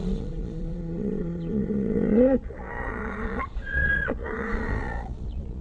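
A large farm animal by the road giving a long, loud call in several drawn-out parts, rising near the middle and breaking off, lasting about five seconds. A motorcycle engine runs low and steady underneath.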